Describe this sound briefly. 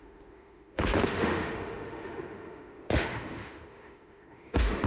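Aerial fireworks bursting close overhead.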